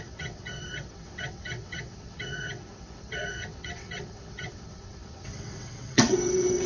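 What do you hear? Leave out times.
Monoprice Select Mini 3D printer's stepper motors whining in short, stop-start tonal bursts as the print head moves.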